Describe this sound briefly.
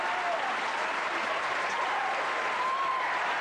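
Studio audience applauding steadily, with voices calling out through the clapping.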